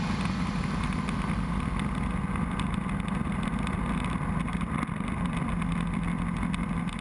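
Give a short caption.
Diamond Katana DV20's four-cylinder Rotax engine at full throttle for a touch-and-go takeoff roll, a steady even drone heard from inside the cockpit.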